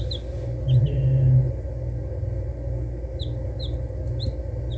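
Baby chicks peeping: scattered short, high, falling peeps, over a steady low hum. About half a second in, the hum swells louder for under a second.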